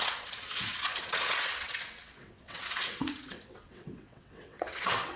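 Thick tinubong batter of rice and coconut being scooped from a plastic basin with a plastic cup and poured into bamboo tubes, with wet scraping, squishing and rustling. The noise is dense for about three seconds, then comes in two shorter bursts.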